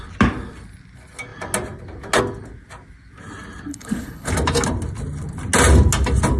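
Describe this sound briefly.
Wire connectors being pulled off and pushed onto the terminals of a furnace control board, heard as irregular sharp clicks and snaps with wires rustling between them.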